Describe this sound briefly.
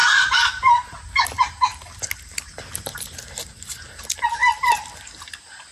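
Fox vocalising with harsh, rapid chattering calls in bursts while being fed.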